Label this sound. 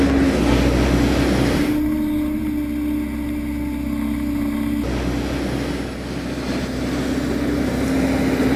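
excavator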